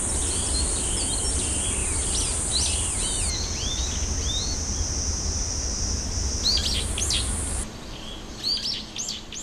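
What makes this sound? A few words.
songbirds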